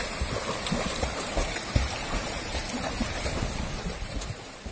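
Flowing stream water with irregular splashing as several swimmers kick and thrash in it, quietening somewhat near the end.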